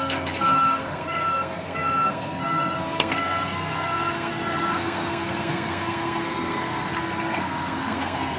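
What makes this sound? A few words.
reversing alarm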